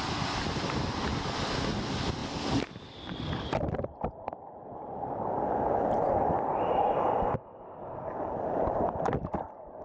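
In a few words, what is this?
water slide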